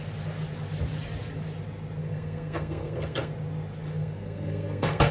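Kitchen tap running into a stainless-steel sink, shut off about one and a half seconds in, then a few knocks and clatters of handling at the sink, the loudest near the end. A steady low hum runs underneath.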